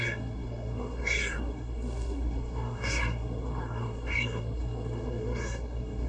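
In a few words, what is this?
cat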